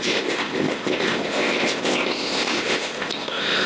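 Fabric backpack being handled: nylon rustling and crinkling, with scattered light clicks and taps.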